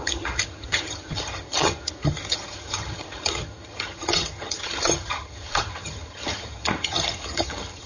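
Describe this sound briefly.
Hands kneading and squeezing sticky cloud slime (glue slime mixed with instant snow) in a glass bowl, close to the microphone: an irregular run of sharp pops and crackles as the slime sticks and pulls apart.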